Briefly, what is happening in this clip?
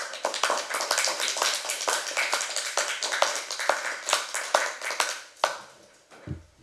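Audience applauding.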